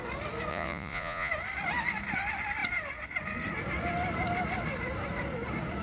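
Electric motor and gearbox of an RC crawler truck whining as it drives through a shallow rocky stream, the pitch wavering up and down with the throttle over a low rumble.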